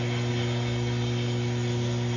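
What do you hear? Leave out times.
Steady low electrical hum, a constant mains buzz that does not change.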